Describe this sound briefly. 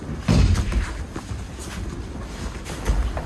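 Three heavy thuds of people falling onto practice mats as aikido partners take their falls from throws.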